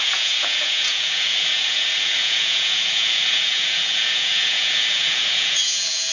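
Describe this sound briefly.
Double-head circular saw for pallet stringers running steadily.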